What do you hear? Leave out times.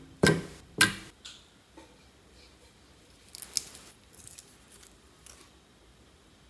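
Clear slime squelching and popping as fingers press into it in a glass dish.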